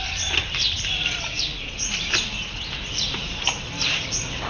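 Small birds chirping over and over: quick high chirps that drop in pitch, about three a second.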